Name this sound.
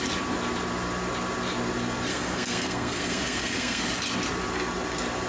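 sewing machine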